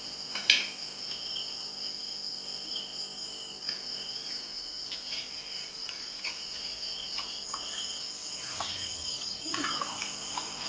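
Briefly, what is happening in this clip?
Steady high-pitched chorus of insects, with a few sharp taps or clicks scattered through it.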